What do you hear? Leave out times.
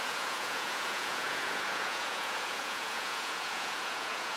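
Light rail trains running through a rainy street scene: a steady hiss of rain and tyres on wet road.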